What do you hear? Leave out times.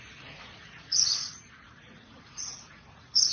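A small bird chirping over and over.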